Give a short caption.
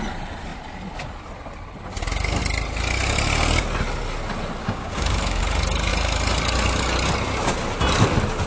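Massey Ferguson tractor's diesel engine running steadily while hauling a loaded sand trolley.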